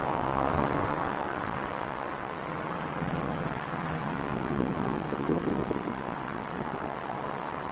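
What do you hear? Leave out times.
Twin-engine turboprop at takeoff power, engines and propellers running loudly as it climbs out.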